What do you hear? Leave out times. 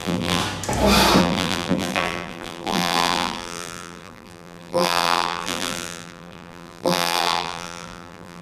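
A man breathing hard through a set of seated cable rows.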